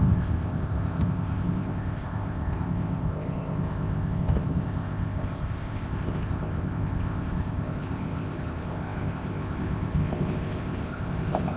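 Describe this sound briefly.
Steady cabin noise inside a 2009 Bentley Flying Spur cruising at about 55 mph: a low drone from the twin-turbo W12 engine at around 2,000 rpm, mixed with tyre and road noise.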